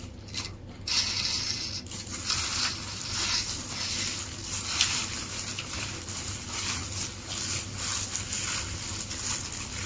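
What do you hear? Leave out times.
Crinkling and rustling of a clear plastic food glove and a paper food wrapper as rice is handled and eaten by hand, with chewing and small clicks throughout.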